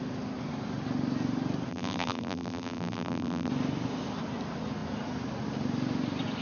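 A faint low hum that swells and fades every second or two, with a few soft rustles of young macaques scuffling in dry leaf litter.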